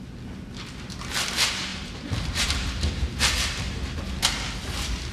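Irregular swishes, thuds and shuffling of performers moving about a stage, with a low rumble under them from about two seconds in.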